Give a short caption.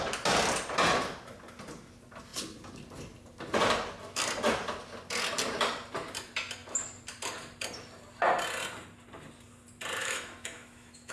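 Metal hand tools working a rusted bolt that has just been heated.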